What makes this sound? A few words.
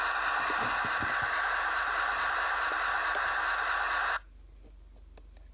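model locomotive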